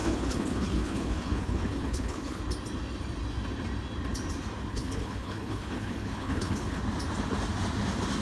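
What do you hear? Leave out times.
Freight train cars rolling past on the rails: a steady low rumble of wheels with scattered clacks as the trucks pass over the track.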